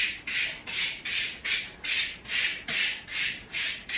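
Dry brush bristles sweeping over the bare skin of an arm in short, quick strokes: a faint, regular scratchy brushing, about two and a half strokes a second.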